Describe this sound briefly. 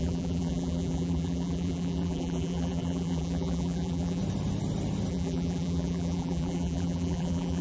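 Single-engine seaplane's engine and propeller running steadily, heard from inside the cabin in flight.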